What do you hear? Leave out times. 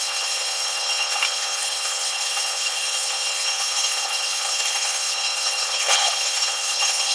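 Metal lathe turning steadily at slow speed, with a steady whine, while a hand-held lap charged with garnet abrasive in oil rubs along a hardened sine-plate roll to lap it to size.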